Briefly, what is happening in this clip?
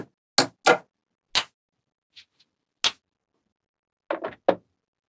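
Small magnetic balls clicking sharply and irregularly as walls and strips of them are snapped into place, with short stretches of rattling as the balls shift against each other.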